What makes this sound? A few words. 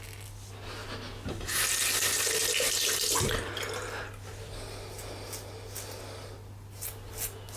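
water tap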